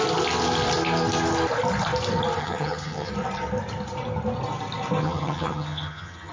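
Water from a bathtub spout running into the tub over a steady pitched tone, which stops about one and a half seconds in. The water then drains away, fading out. The tub drain, newly cleared of a grout clog, is draining freely with no backing up.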